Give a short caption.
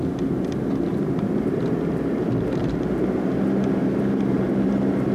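Car engine and road noise heard from inside the cabin while driving, growing steadily louder as the car gathers speed on the ramp.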